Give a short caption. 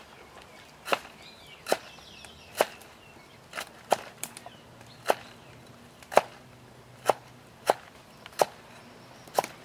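A large knife chopping garlic cloves on a wooden chopping board.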